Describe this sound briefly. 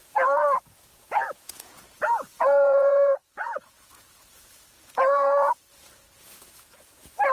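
Hounds baying on a scent trail.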